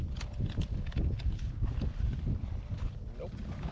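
Wind buffeting the microphone in a low, uneven rumble, with rustling and short clicks from items being handled while a backpack is rummaged through.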